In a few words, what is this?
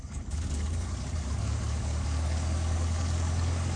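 aircraft engine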